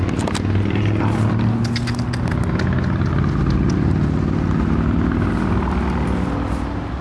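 A motor vehicle engine running nearby, growing louder to about the middle and then fading, with a few sharp clicks near the start.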